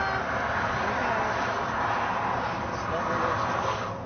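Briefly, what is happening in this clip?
Road traffic passing, with vehicle horns honking, amid people's voices.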